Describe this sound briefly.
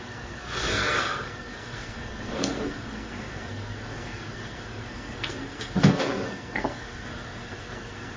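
Scattered mouth noises of eating (clicks and short chewing sounds) over a steady electrical hum.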